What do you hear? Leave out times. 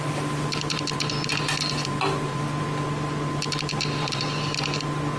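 Three bursts of rapid small clicking from hand work on the robot arm's battery cover and cable carrier during reassembly, with a few single ticks between, over a steady low hum.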